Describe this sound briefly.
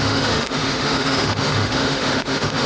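Industrial sewing machine starting up and running steadily with a constant hum, stitching a seam along a folded fabric strip.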